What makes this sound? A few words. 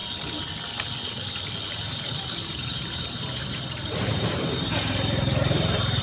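water pump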